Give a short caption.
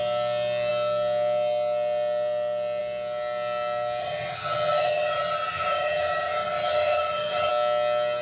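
Federal Signal Thunderbolt 1000T outdoor warning siren sounding a steady two-tone wail, swelling and fading as its rotating horn sweeps around.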